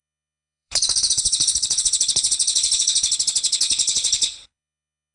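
Cililin songbird singing one rapid, high-pitched trill of about a dozen notes a second, starting about half a second in and lasting nearly four seconds.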